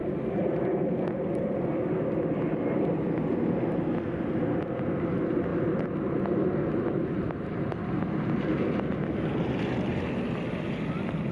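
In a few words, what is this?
diesel locomotive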